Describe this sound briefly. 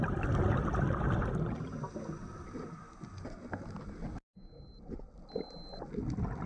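Scuba diver's breathing heard underwater.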